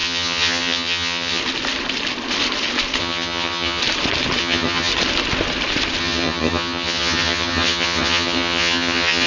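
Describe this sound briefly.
Mountain bike tyres rolling over a trail thickly covered in dry fallen leaves: a steady, dense crackling rustle with scattered small clicks.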